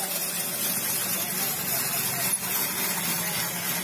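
Hand-cranked cast-iron ice shaving machine grating a block of ice into crushed ice, a steady coarse scraping hiss. A low steady hum runs underneath.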